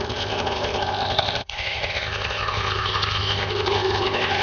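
Steady engine-like idling hum, broken by a brief dropout about one and a half seconds in.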